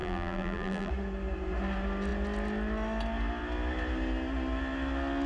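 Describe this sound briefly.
Ferrari 458 Challenge race car's V8 engine heard from inside the cockpit, accelerating hard out of a corner.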